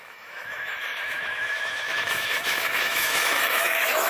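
Traxxas Stampede VXL RC truck's brushless electric motor and drivetrain whining at speed, the high whine wavering in pitch with the throttle. It grows steadily louder as the truck comes toward the microphone and is loudest near the end.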